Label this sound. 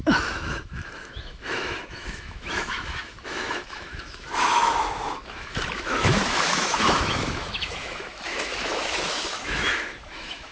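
water splashing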